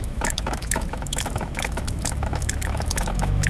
M. Valančiaus g., Kaunas, Lithuania - Melting ice dripping
Melting ice dripping from a windowsill of a semi-abandoned industrial building. Recorded with ZOOM H5.